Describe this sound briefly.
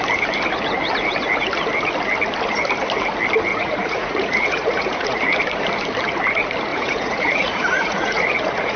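Shallow stream running over rocks, a steady rush of water.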